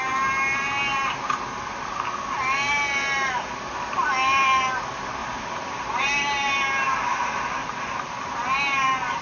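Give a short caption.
Siamese cat meowing over and over.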